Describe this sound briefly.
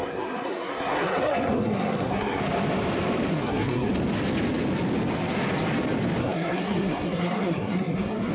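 Aermacchi MB-339 jet trainers flying past in formation, the steady rushing noise of their Rolls-Royce Viper turbojets.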